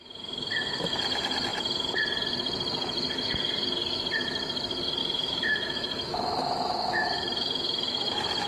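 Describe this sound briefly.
Tropical forest ambience: insects shrill in steady high-pitched tones, one of them pulsing.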